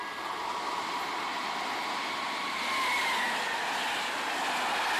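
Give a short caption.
A Trenitalia Freccia passenger train passing through the station at speed.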